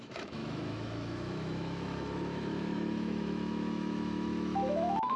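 Small outboard motor on a mini boat running steadily under way. Near the end a quick rising run of short tones sounds, and everything cuts off abruptly.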